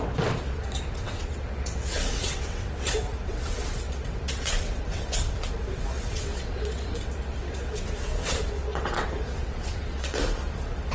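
A cardboard shipping case being cut open and handled: scattered cutting and scraping sounds, rustles and knocks, the sharpest knock about half a second in.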